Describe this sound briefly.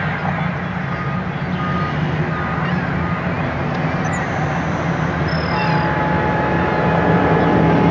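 Heavy diesel engines of wheel loaders and switcher locomotives running in a steady low drone that swells and eases as the loaders work.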